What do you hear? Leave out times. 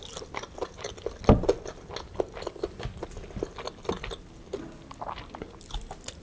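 Close-up eating sounds: chewing and crunching of fried chicken and rice, with irregular wet smacks and clicks and fingers tearing the chicken apart. A few louder dull knocks come through now and then.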